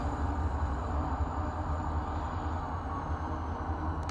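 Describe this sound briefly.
Several coupled diesel-electric freight locomotives hauling coal hoppers, their engines running in a steady deep rumble, with a faint high whine above it.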